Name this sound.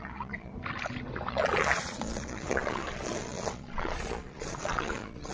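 water splashing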